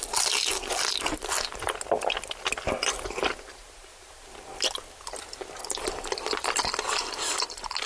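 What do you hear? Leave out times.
Close-miked crunching and chewing of crispy Jollibee Chickenjoy fried chicken: the breaded skin crackles with each bite and chew.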